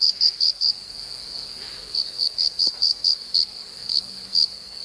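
A cricket chirping: short, high-pitched chirps repeating about six times a second, breaking off for about a second before starting again.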